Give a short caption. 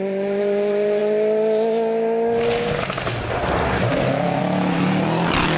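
Rally cars passing one after another at full speed on a gravel stage, among them a Mitsubishi Lancer WRC and a Citroën Xsara WRC. Engines rev hard, the pitch climbing and dropping with each gear change, with tyres sliding on the loose gravel.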